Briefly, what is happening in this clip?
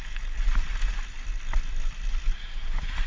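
Wind rumbling on the microphone of a camera mounted on a moving mountain bike, with tyre noise from the dirt trail and a few sharp clicks and rattles from the bike over rough ground.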